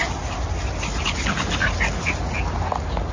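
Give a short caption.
Small dogs yipping and barking faintly.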